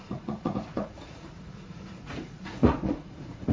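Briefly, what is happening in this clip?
Wooden blocks, boards and a metal rod being handled and set down on a workbench top: irregular knocks and clatter.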